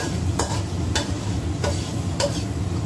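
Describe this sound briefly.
Metal spatula scraping and clacking against a wok while stir-frying tofu, shrimp and sliced mushrooms, with the food sizzling in hot oil.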